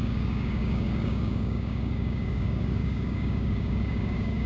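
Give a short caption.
Motorcycle engine running steadily, its pitch holding even with no revving or gear changes.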